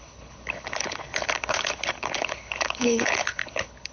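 Close-up crinkling and clicking right at the microphone, a rapid run of small crackles about a second in, broken by a short vocal sound near the end.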